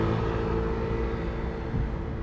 Berlin: Vermessungspunkt Friedelstraße / Maybachufer - Klangvermessung Kreuzkölln ::: 06.12.2011 ::: 15:41
Berlin, Germany, 6 December 2011, 15:41